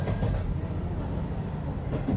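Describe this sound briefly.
Isumi Railway Kiha 350 diesel railcar running along the line, heard from inside: a steady low engine drone with a thin steady whine over it, and a few sharp clicks of the wheels over rail joints.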